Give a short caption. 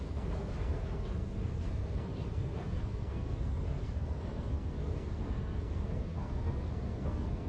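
Steady low rumble and drone of a long escalator running while it is ridden.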